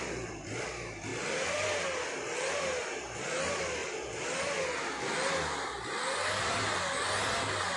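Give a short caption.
Turbocharged truck diesel engine idling.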